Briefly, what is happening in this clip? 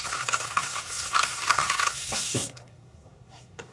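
Kitchen faucet running into a jug, filling it with water.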